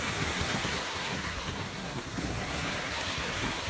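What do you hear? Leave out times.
Sea surf washing steadily around people standing in shallow water, with wind buffeting the microphone in an uneven low rumble.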